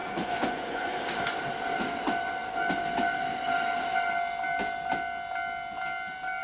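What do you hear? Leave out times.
Japanese level-crossing warning bell ringing steadily while a TWR Rinkai Line electric train runs past over the crossing, its wheels clicking over the rail joints.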